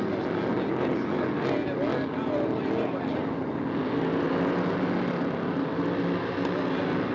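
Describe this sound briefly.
Several Grand Prix class inboard racing hydroplanes running at racing speed together, their engines overlapping in wavering pitches.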